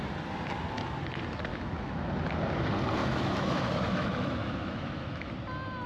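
A motor vehicle passing on the road, its noise rising to a peak about three and a half seconds in and then fading.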